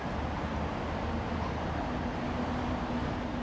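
F450 quadcopter's brushless motors and propellers spinning on the ground without lifting off, a steady whirring noise with a steady hum coming in about halfway through; the flyers take it for a nearly flat battery.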